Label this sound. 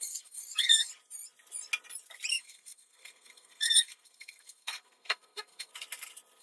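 wiping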